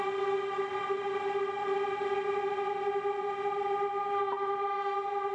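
Trumpet holding one long, steady note, bright with overtones.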